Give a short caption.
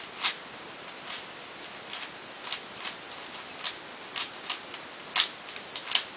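Plastic layers of a Cube4You 3x3x7 cuboid puzzle clicking as they are turned by hand: irregular runs of quick turns with short pauses between.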